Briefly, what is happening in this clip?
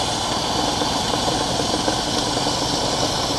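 Quad bike (ATV) engine running as it rides a loose gravel track, with tyres crunching over the stones.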